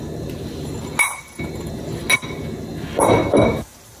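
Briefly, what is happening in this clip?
Spatula and blender jar clinking against a stainless steel mixing bowl as banana purée is scraped in: a few sharp clinks with a short ring.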